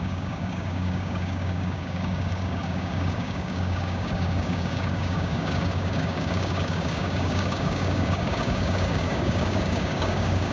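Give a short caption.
Kubota rice combine harvester running steadily as it cuts, a low engine hum that grows louder as the machine comes closer.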